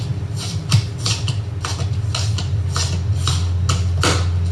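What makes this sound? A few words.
crockery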